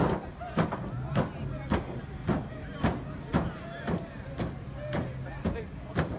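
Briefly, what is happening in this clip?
A man jumping up and down on a police patrol car.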